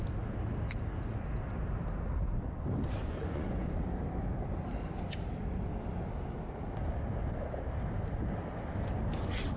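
Strong wind buffeting the microphone, a steady low rumble, with a few faint clicks.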